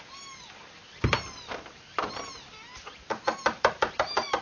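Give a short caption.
Kitten mewing again and again: about a dozen short, high mews, each rising and falling in pitch.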